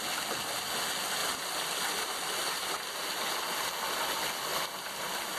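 Steady rushing, splashing water from a deck pool, an even hiss that cuts in abruptly at the start.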